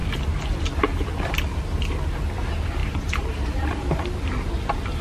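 Chewing and small wet mouth clicks of someone eating fried tiwul (cassava rice) and grilled young jackfruit, with irregular light crackles as fingers pick food from a banana leaf.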